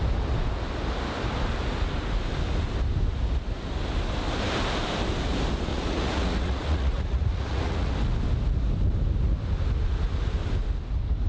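Strong wind buffeting the microphone with a constant low rumble, over surf breaking and washing up a sandy beach. The wash of a wave swells loudest about halfway through.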